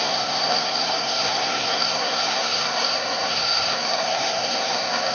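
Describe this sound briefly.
Handheld electric drill running steadily under load, boring the 10 mm compression-release hole through a drill fixture's bushing into a Harley-Davidson Twin-Cam cylinder head, with a steady motor whine.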